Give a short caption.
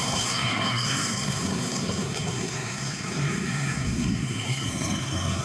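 Feilun FX070C MD500-scale RC helicopter in flight: a steady hum from its electric motor and rotor, with a thin high whine above it.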